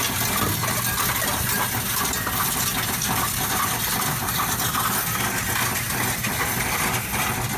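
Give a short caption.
Loose coins clinking and rattling without pause as they are pushed from the tray into a coin-counting kiosk and run through its counter.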